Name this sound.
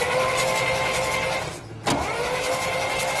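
starter motor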